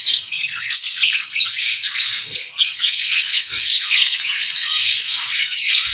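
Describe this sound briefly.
Many budgerigars chirping and singing at once in a dense, unbroken chorus.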